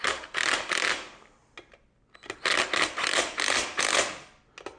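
Ratchet wrench clicking in quick rhythmic strokes, about four a second, in three runs, as 13 mm bolts are run in.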